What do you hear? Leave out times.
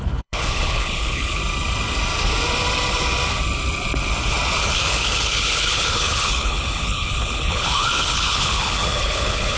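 Premacon Liebherr 576 RC wheel loader working, its hydraulic pump and electric motors whining and rising and falling in pitch over a steady hiss.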